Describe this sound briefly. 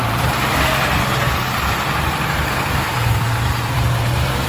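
Loaded Hyundai dump truck's diesel engine running under load with a low, pulsing drone.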